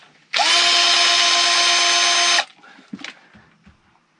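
Cordless drill with a 6 mm bit spinning up quickly and running at a steady pitch for about two seconds, then cutting off sharply.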